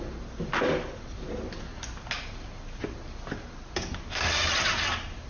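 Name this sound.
power driver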